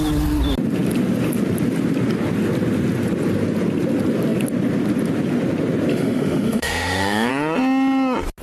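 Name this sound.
cow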